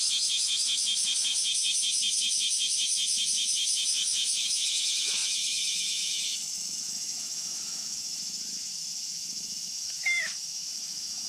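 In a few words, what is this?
insects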